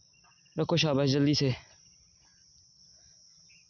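Insect chorus: a steady, high-pitched drone that holds unchanged throughout, with one short spoken word about a second in.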